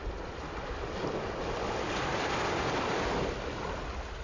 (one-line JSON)
{"title": "磯崎村, Fengbin Township - Sound of the waves", "date": "2014-08-28 16:52:00", "description": "sound of water streams, The weather is very hot\nZoom H6 MS+ Rode NT4", "latitude": "23.70", "longitude": "121.55", "timezone": "Asia/Taipei"}